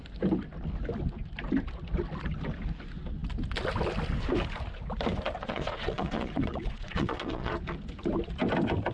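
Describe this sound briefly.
Irregular knocks and rattles of a wire-framed mesh crab pot being handled on a small boat's deck, over a steady low rumble.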